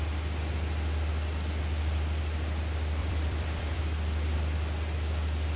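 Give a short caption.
Steady, loud low diesel hum from a standing passenger train's engines idling, with an even hiss over it.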